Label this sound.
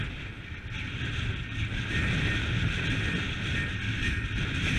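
bicycle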